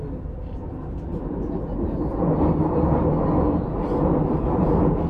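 Delhi Metro train running, heard from inside the carriage: a steady rumble of wheels on rail that grows louder about two seconds in.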